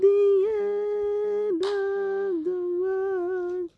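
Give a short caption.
A woman's unaccompanied wordless singing, humming long held notes at a steady pitch.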